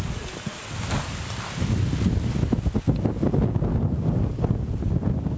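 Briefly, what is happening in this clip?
Wind buffeting the microphone.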